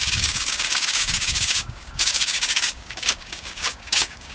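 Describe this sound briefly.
Hand-held sandpaper rubbing along a hickory axe handle in uneven runs of strokes with short pauses, sanding off the handle's lacquered finish.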